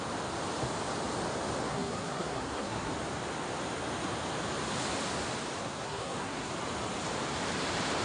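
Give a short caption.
Waves breaking and washing onto a beach.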